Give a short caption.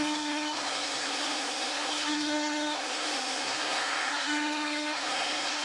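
Panel furniture CNC router spindle running and cutting a board.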